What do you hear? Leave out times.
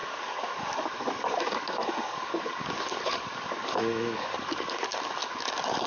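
Hands rummaging in an open plastic tackle box, rustling soft-plastic lure packets and knocking tackle about in a run of small irregular clicks and rattles.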